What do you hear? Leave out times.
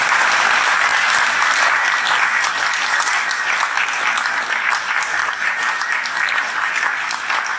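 Audience applauding.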